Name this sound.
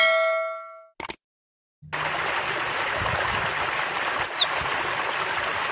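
white-eye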